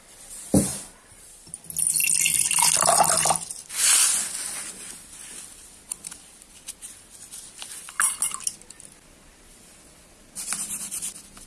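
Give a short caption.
Water splashing and dripping in a paint-rinsing jar, in short irregular bursts, with occasional clicks and paper handling from a small sketchbook.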